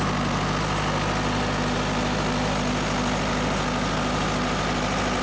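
Zetor 7711 tractor's diesel engine running steadily at a low, even speed.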